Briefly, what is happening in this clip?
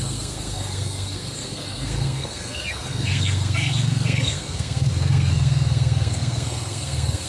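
Outdoor ambience.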